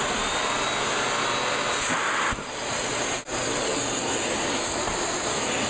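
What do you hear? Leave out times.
A few faint high chirps.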